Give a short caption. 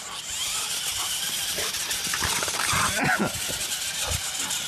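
A dog yipping in excitement while it plays with a remote-control truck.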